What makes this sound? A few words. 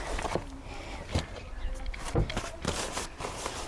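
packing gear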